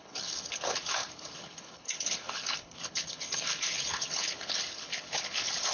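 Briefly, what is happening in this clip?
Bubble wrap rustling and crinkling in irregular crackles as it is handled and wrapped around a wooden spice rack.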